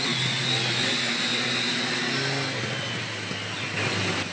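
Two Triumph motorcycles' engines running as they ride around the course, their pitch rising and falling as they throttle on and off.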